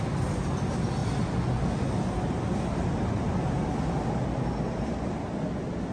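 LRT-1 light rail train standing at a station platform, giving a steady low rumble that slowly eases off.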